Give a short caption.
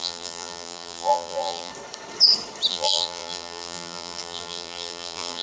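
Small songbirds chirping, faint: short, scattered high chirps.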